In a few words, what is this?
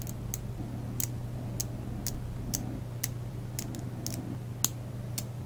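magnet balls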